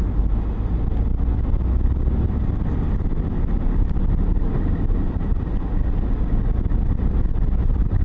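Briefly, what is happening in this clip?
Road noise from a moving car, a steady low rumble.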